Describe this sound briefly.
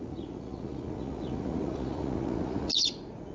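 House sparrow chirping.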